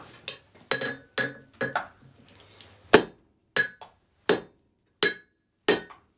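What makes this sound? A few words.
hammer on anvil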